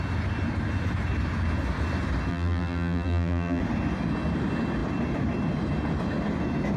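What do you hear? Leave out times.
CN freight train's cars rolling through a level crossing, a steady loud rumble of wheels on rail, with the crossing signal's bell ringing throughout.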